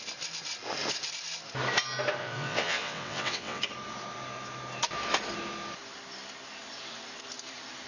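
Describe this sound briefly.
A cordless drill driving the screws and nuts that fasten the block machine's mould, running in short whirring spells, with clicks and knocks of metal tools and parts between.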